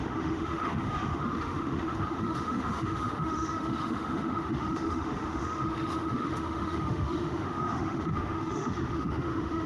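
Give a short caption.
Steady mechanical drone of ship engines, a constant hum over a low rumble.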